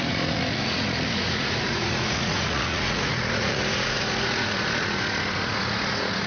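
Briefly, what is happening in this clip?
Race car engines at full racing speed around an oval track, loud. The engine note swells and rises.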